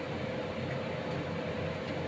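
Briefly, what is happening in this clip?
Steady, unchanging hum with one constant tone over a low rumbling noise, with a few faint clicks.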